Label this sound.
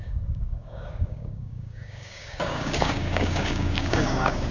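footsteps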